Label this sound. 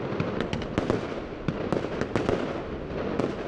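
fireworks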